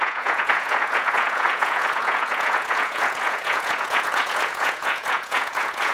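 Audience applauding: many hands clapping in a dense, steady patter that starts suddenly.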